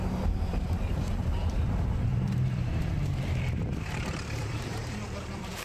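Car engine and road noise heard from inside a moving car: a low, steady rumble that eases off near the end.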